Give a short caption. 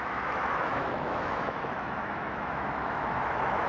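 Steady road traffic of heavy lorries and cars passing on a busy road.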